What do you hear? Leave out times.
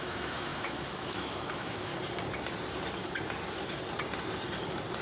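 Empty PET bottle OPP labeling machine running: a steady mechanical hum and hiss from the conveyor, feed screw and star wheels.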